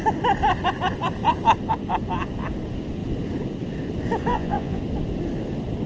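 Steady rush of ocean surf with wind on the microphone. Over it comes a quick run of about a dozen high, pitched yelping notes, roughly five a second, and a shorter run of three or four more about four seconds in.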